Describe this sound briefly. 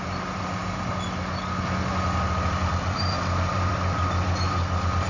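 Komatsu D65P crawler bulldozer's diesel engine running steadily under load as the dozer works soil.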